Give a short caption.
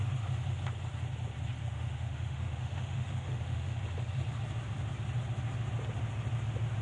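1966 Ford Mustang's engine idling steadily, running smoothly on a newly fitted set of ignition points and condenser.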